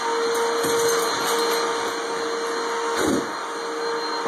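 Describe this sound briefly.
Vacuum cleaner running.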